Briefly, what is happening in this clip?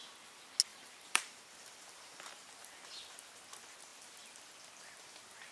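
Chickens calling.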